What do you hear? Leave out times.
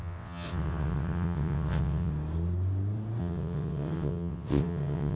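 Volkswagen Mk7 GTI's turbocharged 2.0-litre four-cylinder, heard from inside the cabin, accelerating through the gears on a fresh E85 and 93-octane blend.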